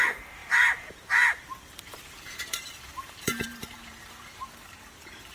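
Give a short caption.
Crows cawing over and over, short calls in quick runs.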